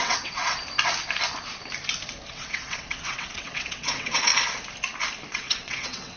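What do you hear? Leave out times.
Shih Tzu puppies eating dry kibble from a stainless steel bowl: a steady run of small clicks and clinks as kibble and teeth knock against the metal.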